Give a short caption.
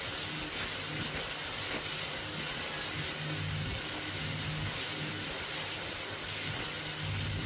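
Motorboat engine running steadily under way, with a rush of wind and water over it.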